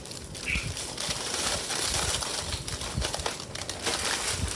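Aluminium foil crinkling and crackling as it is folded and pressed around a long sandwich by gloved hands, with a few soft thumps.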